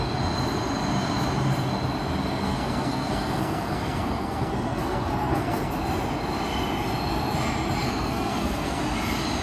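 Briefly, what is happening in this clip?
Bombardier R142 subway train pulling into the station.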